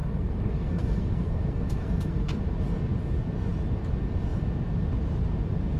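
Steady cabin noise of an Airbus A350 in cruise flight: an even low rumble of airflow and engines with a faint steady whine, and a few light clicks between about a half and two and a half seconds in.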